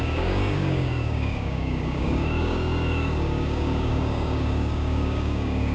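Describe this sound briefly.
Suzuki GSX-R125 single-cylinder engine under way.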